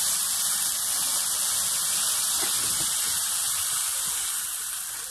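A hot wok of sautéed bitter melon hissing and sizzling loudly as hot water added to it boils against the pan, dying down near the end.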